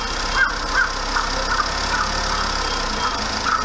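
An engine idling with a steady low rumble that cuts off just before the end, with a string of short, faint high-pitched calls over it.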